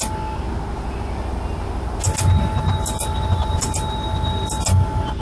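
Computer mouse clicking: five quick double clicks, each a press and release, spread over a few seconds.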